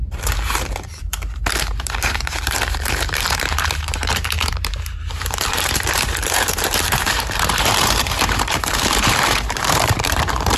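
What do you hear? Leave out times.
Kraft paper wrapper crinkling and rustling as it is unfolded from a bar of soap.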